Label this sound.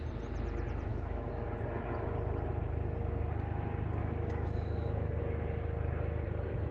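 engine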